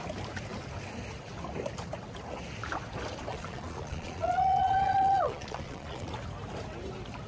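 One loud held call about a second long, about halfway through, steady in pitch and then dropping as it ends, over a steady background of lake water.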